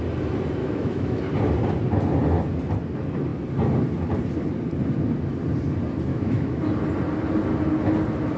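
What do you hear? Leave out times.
Retro Moscow metro train running through the tunnel, heard from inside the passenger car: a steady loud rumble of wheels and running gear.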